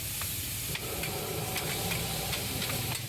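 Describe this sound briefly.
Char koay kak (fried rice-flour cake) sizzling in a large flat wok, with a metal spatula clicking and scraping against the pan at irregular moments, over a steady low mechanical hum.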